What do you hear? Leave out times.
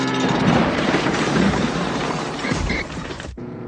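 Police car sirens wailing over car and motorcycle engines in a movie chase sequence, mixed with a film score.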